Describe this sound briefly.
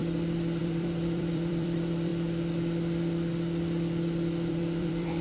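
Microwave oven running: a steady, even hum from its magnetron and fan.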